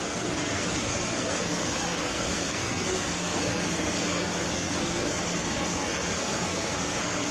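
Steady rushing background noise with a faint low hum underneath.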